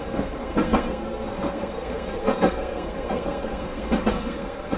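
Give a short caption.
Ichibata Electric Railway 2100 series electric train running along the track, heard from inside the driver's cab: a steady low running noise.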